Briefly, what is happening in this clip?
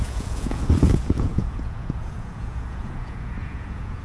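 Footsteps walking on grass.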